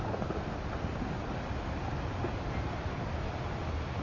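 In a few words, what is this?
sea waves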